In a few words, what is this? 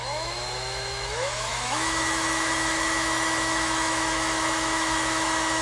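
electric motor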